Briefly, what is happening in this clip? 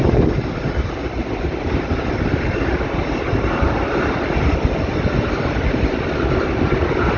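Aircraft engines at an airport: a steady, unbroken rush of engine noise.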